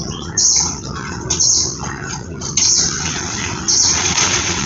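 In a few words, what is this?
leaves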